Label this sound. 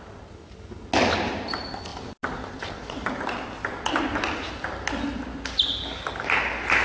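table tennis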